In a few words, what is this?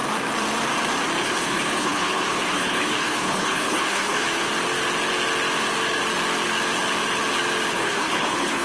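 engine sound simulator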